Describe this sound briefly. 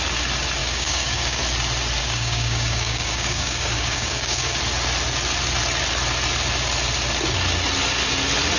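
Stir-fry of cabbage, carrot and chicken sizzling in a nonstick frying pan while being stirred with a spatula.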